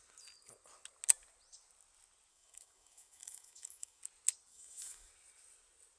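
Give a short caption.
Crickets trilling steadily on one high pitch, with scattered sharp clicks and taps.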